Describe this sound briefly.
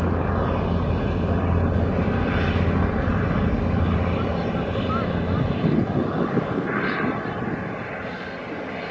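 Engines of a large passenger river launch running at speed, a steady low drone with the rush of its bow wave.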